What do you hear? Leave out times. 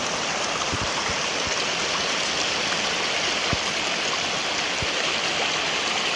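Shallow mountain stream running over rocks, a steady rush of water that grows slowly louder.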